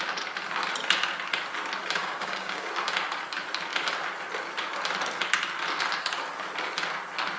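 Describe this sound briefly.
Mini-golf marble machine running: the motorised marble lift working and marbles rolling and clicking through the tracks, a dense, continuous patter of small clicks and taps.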